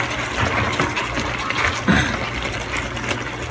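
A pan of ampalaya (bitter melon) in stock simmering on the stove, a steady bubbling hiss, with one short knock a little over one and a half seconds in.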